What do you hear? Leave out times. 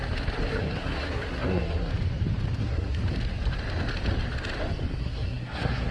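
Mountain bike descending a rough dirt downhill trail: a constant rattle and rumble of the tyres and bike over dirt and rocks, with wind on the microphone.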